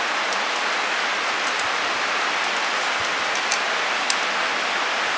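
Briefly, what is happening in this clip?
Steady, even hiss of outdoor background noise.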